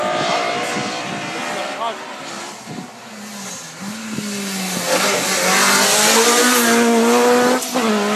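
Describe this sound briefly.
Rally car engines revving hard as cars go through a stage, pitch climbing and dropping again several times with gear changes and lifts.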